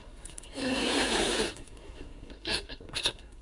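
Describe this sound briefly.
Close-miked eating of instant cup noodles.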